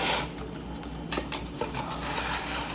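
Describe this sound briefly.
Instant noodles being slurped.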